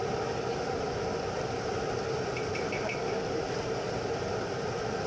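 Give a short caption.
Chicken pieces deep-frying in a large wok of bubbling oil over an LPG gas burner: a loud, steady sizzle and burner roar.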